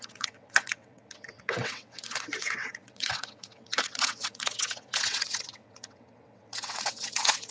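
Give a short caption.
NRL trading card packets being torn open and the cards handled and flicked through by hand, in irregular crinkly rustles and clicks.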